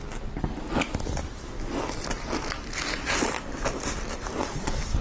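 Shaved ice being chewed and crunched in the mouth: a steady run of irregular crackling crunches, densest a little past halfway.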